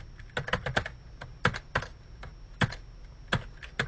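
Typing on a computer keyboard: irregular keystrokes, a few per second.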